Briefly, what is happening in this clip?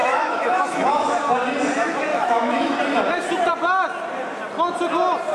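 Several voices talking and calling out at once, overlapping into a loud chatter in a large hall.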